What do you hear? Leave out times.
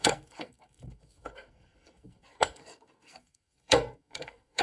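Plastic front looper cover of a Juki MO-114D overlocker being handled and snapped shut: a handful of sharp clicks and knocks at irregular intervals.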